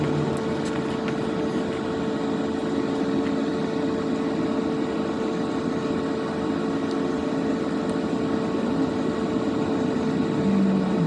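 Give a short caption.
A steady hum with a constant mid-pitched tone and a faint even hiss behind it, unchanging throughout.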